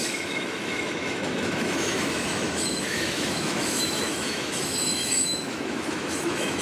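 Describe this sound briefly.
Freight cars rolling through a grade crossing: a steady rumble and clatter of wheels over the rail joints.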